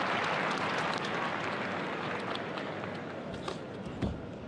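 Applause from a large arena crowd, fading out steadily. Near the end come two sharp impacts about half a second apart from the karateka's kata movements.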